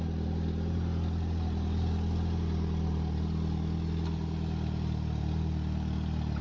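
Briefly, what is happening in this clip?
Turbocharged Mitsubishi Lancer's engine idling steadily.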